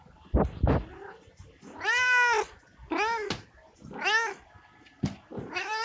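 Two sharp knocks close to the microphone, about a third of a second apart, then a domestic cat meowing four times. Each meow rises and falls in pitch, and the first is the longest.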